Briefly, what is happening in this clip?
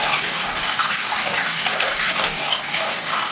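Creek water draining into an unclogged culvert, a steady trickling and dribbling that runs on without a break.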